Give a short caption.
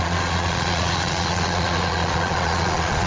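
Kubota DC-105X combine harvester's diesel engine running steadily under load as the machine cuts and threshes ripe rice, a constant even drone with mechanical whir.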